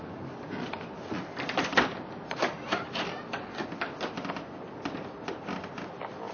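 Wooden door's sliding bolt and latch being worked by hand: faint, irregular clicks and knocks, several a second, the loudest about two seconds in.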